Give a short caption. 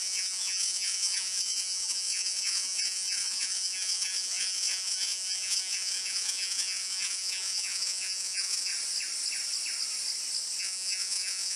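Forest ambience: a steady high-pitched drone of insects, with small birds chirping in quick, repeated short notes throughout.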